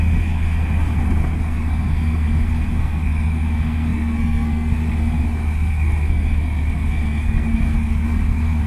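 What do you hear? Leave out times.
Adventure motorcycle's engine running at a steady cruise, heard from the rider's seat, with a constant low drone and a steady rush of wind and road noise over it.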